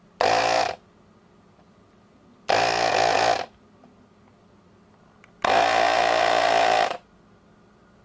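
Electric desoldering gun's built-in vacuum pump buzzing in three bursts: a short one, then one of about a second, then one of about a second and a half. It is sucking melted solder from the through-hole joints of electrolytic capacitors on a circuit board.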